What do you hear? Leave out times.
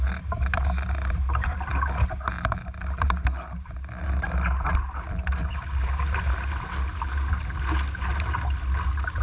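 Wind rumbling on the action-camera microphone and water rushing past a foiling Moth sailing dinghy at speed.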